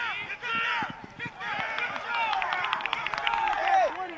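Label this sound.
shouting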